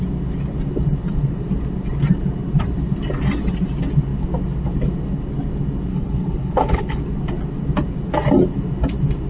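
Steady low room hum with scattered light clicks and knocks from supplies being handled at a bedside cabinet drawer; the loudest knock comes about eight seconds in.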